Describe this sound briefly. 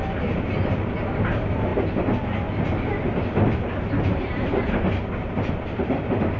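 Running sound of a JR East KiHa 100 series diesel railcar at speed, heard from inside the car: steady engine and wheel-on-rail noise with scattered clicks as the wheels pass over rail joints.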